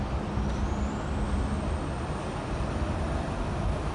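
Steady low background rumble, with a faint high whistle that rises in pitch about half a second in and then holds.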